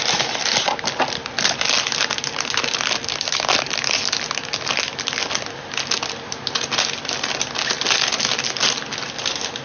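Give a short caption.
Blind-box packaging handled by hand: a small cardboard box is opened with sparse clicks and rustles.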